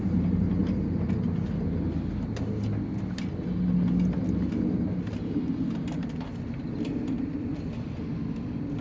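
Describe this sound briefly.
Manual wheelchair rolling slowly over brick pavers: a low, uneven rumble that swells and fades.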